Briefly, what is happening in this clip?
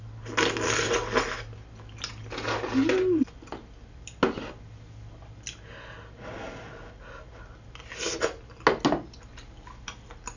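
Close-miked eating sounds: wet chewing and slurping of chewy, saucy rice cakes and glass noodles, broken by sharp clicks of wooden chopsticks and a wooden spoon against the bowl.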